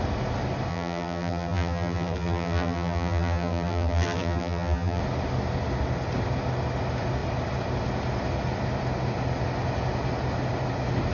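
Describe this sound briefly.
Komptech Axtor 6010 mobile shredder and the grab excavator feeding it, their diesel engines running with a steady low drone.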